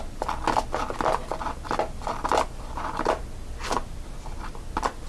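Irregular crinkling and clicking of trading cards and their plastic holders or wrappers being handled, a quick run of small sharp clicks with short pauses between them.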